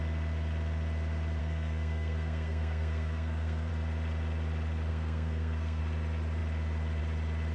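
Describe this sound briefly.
Kioti DK40se tractor's diesel engine idling steadily, with a thin high whine running over the engine note.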